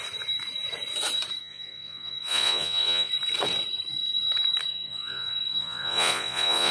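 A steady high-pitched tone held on one note throughout, with scattered rustles and scrapes of dry leaf litter and soil and a sharp click about three and a half seconds in; the rustling grows near the end as a hand with a knife reaches in among the mushrooms.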